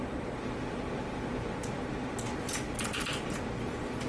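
Computer keyboard keys pressed in a quick run of clicks in the second half, a key chord struck three times over, over a steady low background hum.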